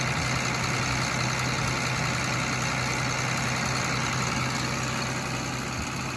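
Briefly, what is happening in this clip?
Allis-Chalmers 8070 tractor's six-cylinder diesel engine running loud and steady at a constant speed.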